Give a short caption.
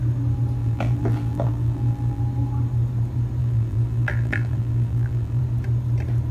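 A few light clicks and taps of a spoon against a ceramic plate as fried rice is scooped.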